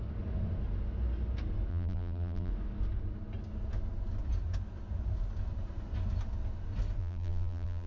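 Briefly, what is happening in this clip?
Diesel engine and hydraulics of a Tigercat log loader heard from inside its cab: a steady low rumble whose pitch shifts as the boom and grapple are worked. Scattered short knocks and clicks sound over it.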